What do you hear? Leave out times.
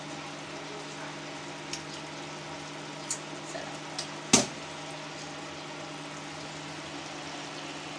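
Steady low hum and light hiss of a pot of fish paksiw simmering.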